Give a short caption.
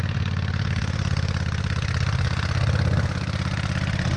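Boat motor running steadily under way, its pitch shifting a little as the boat moves over the water.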